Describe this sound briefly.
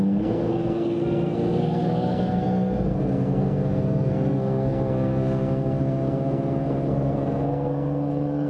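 Car engine and road noise heard from inside a moving car.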